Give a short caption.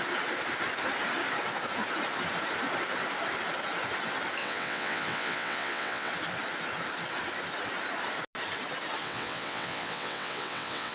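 Heavy rain pouring down steadily, hissing on standing water and splashing into brimming tubs and a bucket.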